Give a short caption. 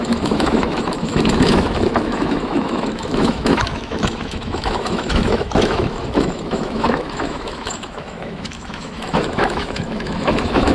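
Electric hardtail mountain bike riding down a rough, rooty and rocky trail: tyres rolling over dirt and roots, with many sharp knocks and clattering from the bike over the bumps.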